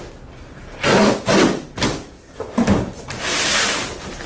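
Box cutter slicing through a corrugated cardboard shipping box, with the box being handled: a few short scraping strokes about a second in, then a longer rasping cut near the end.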